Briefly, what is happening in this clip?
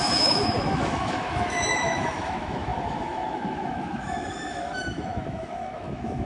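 A JR Kyushu BEC819-series battery-electric train running along the track, heard from inside the front of the train.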